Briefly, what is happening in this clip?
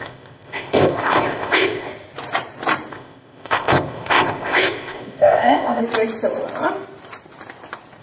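Karate kata practice: quick runs of sharp snaps and thuds from strikes, gi cloth and bare feet on the mat, with short pauses between runs.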